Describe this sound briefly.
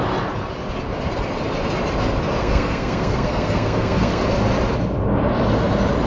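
Heavy vehicles passing by: a continuous rumble that swells and fades several times.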